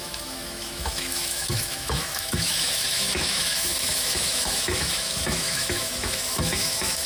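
Butter and sugar sizzling as they caramelize in a stainless steel pot. From about half a second in, a silicone spatula stirs and scrapes the mixture and knocks against the pot again and again.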